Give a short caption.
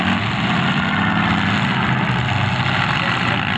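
Several demolition derby car engines running and revving hard together in a loud, steady roar, their pitch rising and falling as the cars push against each other with wheels spinning.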